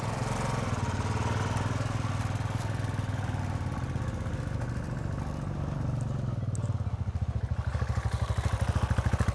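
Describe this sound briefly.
Royal Enfield 350 single-cylinder motorcycle engines running at low speed on a rough dirt track.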